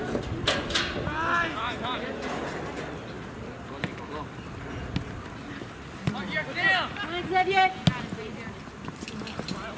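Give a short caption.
Outdoor youth soccer match: voices of players and spectators calling out across the field.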